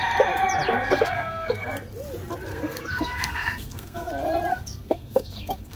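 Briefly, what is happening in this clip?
Light Brahma chickens clucking and calling.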